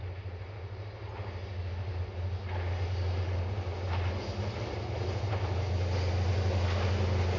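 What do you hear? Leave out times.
Diesel-hauled passenger train approaching.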